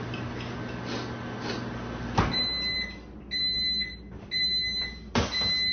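Microwave oven beeping four times, evenly and about once a second, signalling the end of its heating cycle. A sharp knock comes just before the first beep and another just before the last.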